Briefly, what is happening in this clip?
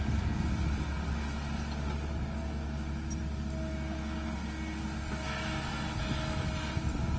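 Caterpillar hydraulic excavator's diesel engine running steadily while it digs and loads.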